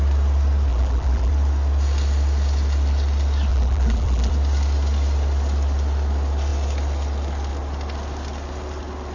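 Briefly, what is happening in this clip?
Chicken and potatoes sizzling over hot charcoal on a kettle barbecue, a steady crackling hiss with many small pops, over a steady low hum.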